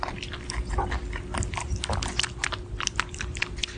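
A rabbit biting and chewing strawberries: quick crunching clicks, several a second.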